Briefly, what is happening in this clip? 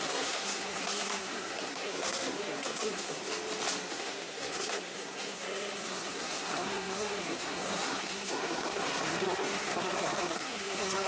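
Eureka Maxima upright vacuum running over carpet, its motor humming steadily while pennies and other small debris crackle and clatter as they are sucked up. Its brush roll is broken.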